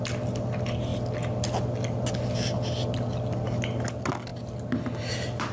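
A person chewing soft-breaded fried popcorn chicken close to the microphone: small wet clicks and smacks over a steady low hum. A couple of sharper knocks come about three and a half and four and a half seconds in as the paper cup of chicken is handled.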